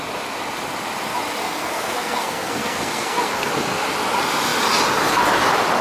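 Cars driving over a level crossing: engine and tyre noise that swells as a car passes close about two-thirds of the way through.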